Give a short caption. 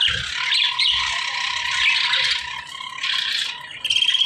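A flock of budgerigars chattering, chirping and squawking all at once, a dense, overlapping warble.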